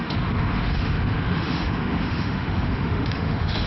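Steady low background rumble, with a few faint scratches of a hand pushing into gritty perlite potting mix near the end.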